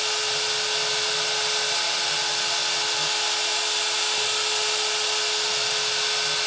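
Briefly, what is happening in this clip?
CNC router spindle running at a steady pitch while a V-carving bit makes light, shallow passes into MDF, a constant whine over hiss.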